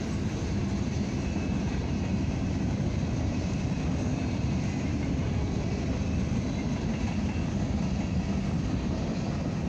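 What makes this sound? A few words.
freight train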